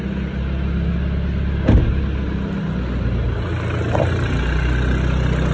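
2013 BMW 328i's 2.0-litre turbo four-cylinder idling steadily with no whistle, its new PCV valve having cured the whistling. A single sharp knock about one and a half seconds in.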